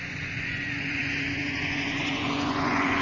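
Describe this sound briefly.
A passing motor, most likely a propeller aircraft.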